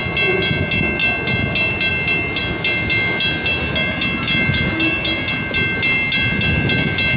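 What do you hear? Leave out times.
Freight train of covered hopper cars rolling through a level crossing, the wheels clattering and rumbling on the rails. The crossing's warning bell rings steadily over it.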